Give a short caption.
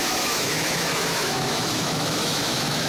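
A field of dirt modified race cars racing flat out around a dirt oval, their V8 engines running together at full throttle.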